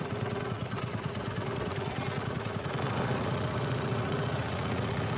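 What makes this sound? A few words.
boat engine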